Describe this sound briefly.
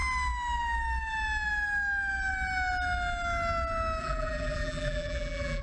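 Fire engine siren wailing in long, uneven sweeps, each rising quickly and falling slowly, over the steady low rumble of the truck's engine and road noise.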